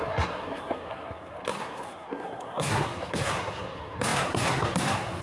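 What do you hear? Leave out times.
Daytime aerial fireworks: a few separate loud shell bursts, each with a long echoing tail.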